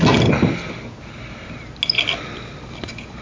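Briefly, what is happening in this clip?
Allen wrench worked in a rust-seized set screw on a Gryphon C-40 band saw's pulley: scattered light metal clicks and scrapes.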